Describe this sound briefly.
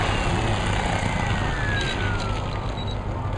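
Compass 6HV electric RC helicopter's motor and main rotor spooling down after landing: a thin whine falling steadily in pitch over a steady low rumble.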